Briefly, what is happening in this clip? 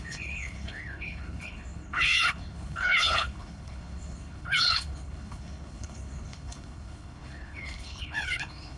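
Tabby cat meowing repeatedly, about nine wavering, warbling calls, some short and some drawn out.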